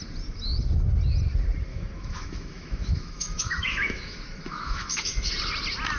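Small birds chirping in pine woodland: a run of short, high rising notes, then fuller warbling calls in the middle. A low rumble about a second in is the loudest sound.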